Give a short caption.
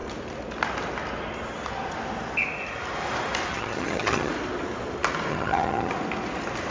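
Sled hockey play on ice: several sharp clacks of sticks and puck striking, over a steady scraping hiss of sled blades and sticks on the ice.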